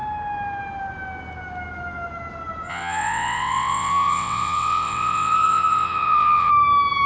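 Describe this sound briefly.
Fire engine siren wailing.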